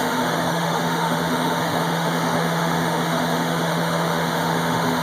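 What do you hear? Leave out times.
A steady low hum over a constant hiss, unchanging throughout, with no distinct sounds from the feeding hawk.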